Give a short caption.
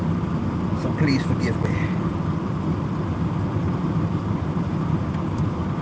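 Steady low road and engine rumble inside a moving car's cabin.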